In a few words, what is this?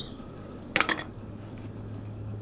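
tea pouring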